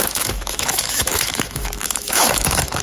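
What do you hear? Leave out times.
Foil wrapper of a 2022 Topps Series 1 baseball card pack being torn open at its crimped seal and pulled apart, a run of irregular crinkling rips and crackles.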